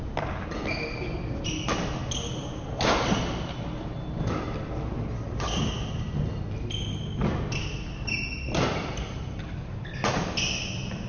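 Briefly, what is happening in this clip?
Badminton rackets hitting the shuttlecock at irregular intervals during rallies, mixed with players' shoes squeaking and thudding on a wooden court floor, in an echoing hall.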